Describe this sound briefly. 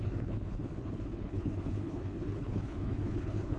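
Wind buffeting the microphone over the low, steady drone of a river cruise ship's engines, heard from the open deck under way.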